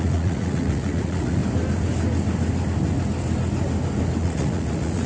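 Excursion boat's engine running steadily under way: a loud, even low hum with a steady rushing hiss over it.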